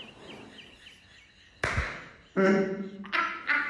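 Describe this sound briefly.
Helpless laughter.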